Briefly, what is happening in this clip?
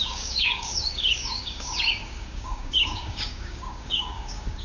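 Wild birds singing, faintly: a busy, continuous run of short chirps that sweep quickly downward in pitch.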